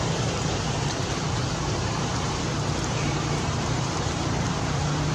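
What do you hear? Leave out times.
Steady rain, a continuous hiss with a low rumble underneath.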